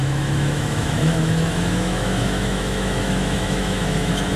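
Polaris Ranger XP 1000 side-by-side's twin-cylinder engine running under load as the machine accelerates, its pitch stepping up about a second in and then holding steady. It is pulling hard on its new drive belt.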